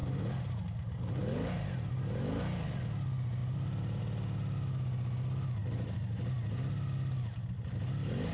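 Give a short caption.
1985 Honda Magna 700's V4 engine running and revved by hand at the throttle.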